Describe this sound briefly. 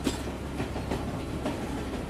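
Passenger train running along the track, heard from an open carriage doorway: wheels clattering over the rails over a steady low rumble.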